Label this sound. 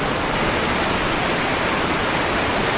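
waterfall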